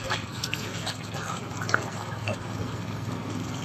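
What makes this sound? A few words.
waves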